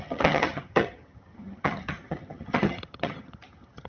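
Kitchenware being handled in a cardboard box: a stainless rice cooker is lifted out and set on a concrete floor, then a plastic cake carrier is picked up. It makes a string of knocks, scrapes and plastic clatter, with several sharp clicks.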